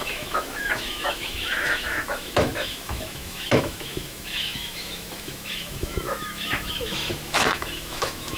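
Chickens clucking now and then, with a few sharp knocks as produce is handled and set into an open refrigerator, the loudest near the end.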